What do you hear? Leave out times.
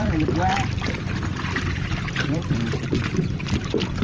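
Water trickling and splashing, with many small scattered splashes and slaps from fish thrashing in a net in shallow water, over a low steady hum.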